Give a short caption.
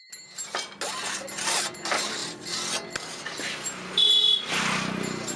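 Two bell-like metallic rings.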